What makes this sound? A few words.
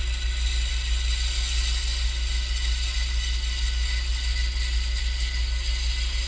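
bandsaw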